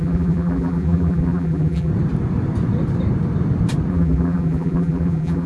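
Steady low rumble of a moving vehicle heard from inside the cabin, with a few faint clicks.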